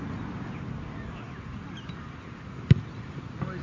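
One sharp thud about three seconds in, typical of a boot striking an Australian rules football in a kick, over a low steady outdoor background.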